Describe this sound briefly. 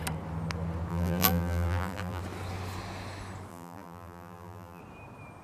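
Original 1880s Remington Rolling Block rifle in .45-70, loaded with black powder: a few light clicks as the cartridge is slid into the chamber and the action is closed.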